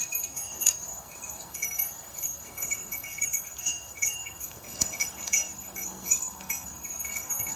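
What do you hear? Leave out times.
Goat bells jingling faintly and irregularly, small bright rings coming and going as the goats move over the rocks.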